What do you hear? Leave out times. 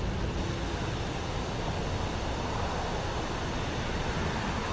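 Steady background rumble of distant city traffic, even and unbroken, with no distinct events.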